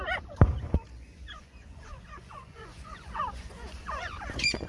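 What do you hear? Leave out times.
Several caged teetar (francolins) calling: many short, downward-sliding chirps repeated throughout.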